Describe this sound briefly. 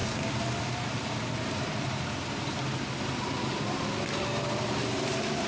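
Several go-kart engines running around the track, a steady drone with pitches that rise and fall as the karts speed up and slow down.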